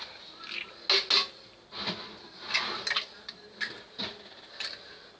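Egg being cracked into a plastic blender jug: two sharp taps of the eggshell on the jug about a second in, then a few lighter knocks and clicks as the shell is broken and handled.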